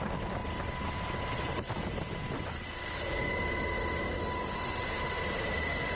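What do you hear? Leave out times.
UH-60 Black Hawk helicopter running: a steady, dense rotor and turbine noise with a constant high whine.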